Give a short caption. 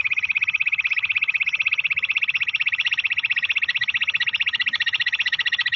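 Bush quail call recording played as a lure: a long, fast trill that slowly rises in pitch and stops abruptly.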